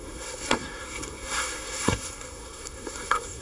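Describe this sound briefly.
Hatchet splitting short lengths of firewood on a log.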